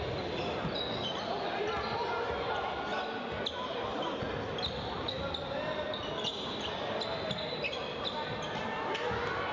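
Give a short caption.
Basketball game in a gym: a steady hubbub of crowd and player voices echoing in the hall, with a basketball bouncing on the hardwood court.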